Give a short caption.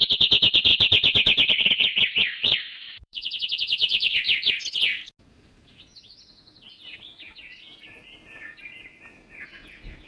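High-pitched chirping trills: two long runs of rapid pulses, the loudest sound.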